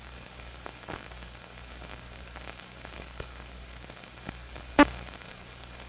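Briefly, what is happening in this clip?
Crackle and scattered clicks of an old film soundtrack over a steady low hum, as the film leader counts down.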